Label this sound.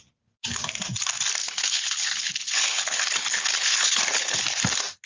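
foil wrapper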